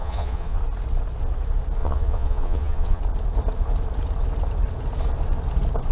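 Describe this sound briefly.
Suzuki Jimny Sierra JB43 driving along a gravel forest track, heard from inside the cab: a steady low engine and road rumble with small scattered ticks and rattles from the gravel under the tyres.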